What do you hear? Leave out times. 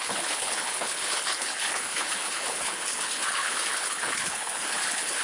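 Hailstorm with heavy rain: a dense, steady hiss of falling rain with frequent sharp, irregular ticks of hailstones striking.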